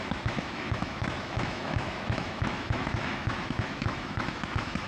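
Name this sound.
fireworks battery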